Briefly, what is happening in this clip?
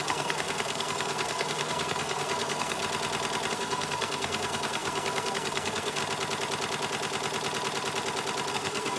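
Gas-fired live-steam model traction engine running at a very high speed, its exhaust beats coming so fast they blur into an even chatter. A steady high tone runs through it.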